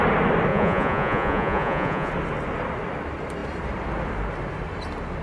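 Steady rushing noise from the erupting Cumbre Vieja volcano, loudest at first and slowly dying down.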